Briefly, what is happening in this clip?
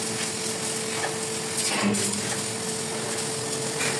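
CNC laser cutting machine running as it cuts steel plate.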